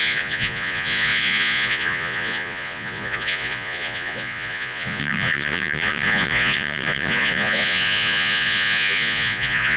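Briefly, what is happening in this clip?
Scuba diver breathing through a regulator underwater. Slow breaths.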